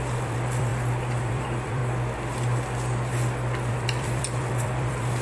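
A steady low hum under quiet room noise, with a few faint clicks and crackles from crab being picked apart with plastic-gloved hands.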